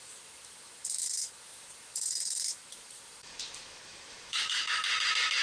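Metal spoon scraping the inside of a tin can to empty it. Two short scrapes come first, then a fast run of about nine scraping strokes a second near the end.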